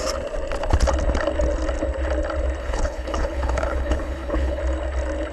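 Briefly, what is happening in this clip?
Bike riding fast over a leaf-covered dirt trail, picked up by a handlebar-mounted camera: a continuous rumble of wind and vibration, with a steady hum under it and constant rattles and knocks from bumps.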